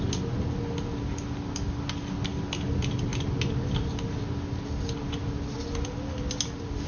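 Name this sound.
camera parts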